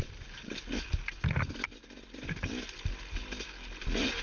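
Dirt bike engine running at low revs with short throttle blips, fitted with a motocross exhaust, while the bike knocks and clatters over rocks and roots in repeated sharp impacts; the engine revs up about four seconds in.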